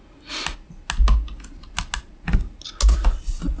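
Computer keyboard typing: a few separate keystrokes as code is edited, some with a low thud, the loudest about three seconds in.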